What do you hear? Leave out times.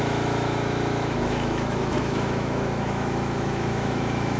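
Riding lawn mower's engine running at a steady speed while it mows.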